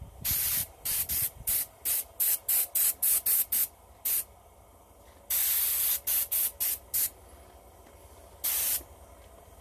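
Iwata airbrush spraying in many short triggered spurts of hiss, several in quick succession, with a longer spray about five and a half seconds in and another near the end.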